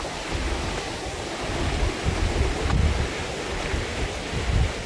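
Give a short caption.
Rocky jungle stream rushing over stones, a steady hiss of running water, with irregular low rumbles of wind and handling on the microphone.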